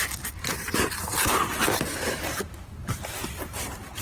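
Corrugated cardboard shipping box being handled and its flaps opened: irregular scrapes, rustles and knocks of the cardboard, loudest about one and a half seconds in.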